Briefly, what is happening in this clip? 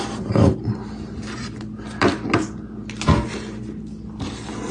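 Trading cards in hard plastic cases being handled and set into plastic brick stands: several sharp clicks and clacks, with soft handling noise between them.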